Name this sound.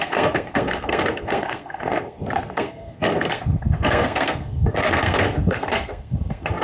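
knocking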